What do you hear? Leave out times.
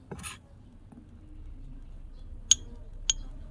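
Small metal spoon clinking and scraping against a miniature wok while scooping out the food, in irregular clusters of sharp, ringing clicks.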